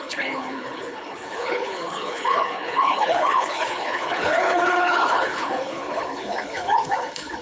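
A woman speaking over a microphone and PA in a large hall, with audience chatter underneath.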